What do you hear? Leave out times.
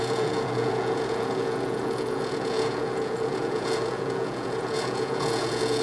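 Drill press motor running steadily as a number 20 twist drill bores holes in an aluminum block.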